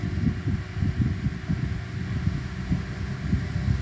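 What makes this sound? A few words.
hum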